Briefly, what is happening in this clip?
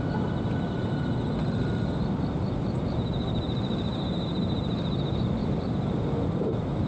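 Outdoor ambience: a steady low rush.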